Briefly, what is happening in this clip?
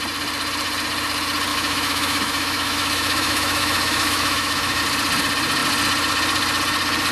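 Steady hum of an idling tractor engine.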